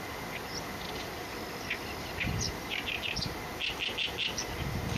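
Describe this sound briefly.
Oriental reed warbler singing: scattered harsh, chattering notes.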